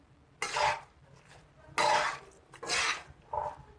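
Metal spatula scraping and stirring fava beans and potatoes in a metal pan, four separate strokes roughly a second apart.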